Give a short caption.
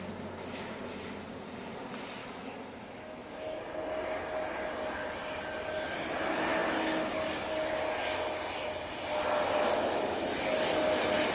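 Jet airliners on final approach: an Airbus A350 passing with its Rolls-Royce Trent XWB turbofans at approach power, a continuous jet rumble with faint engine tones.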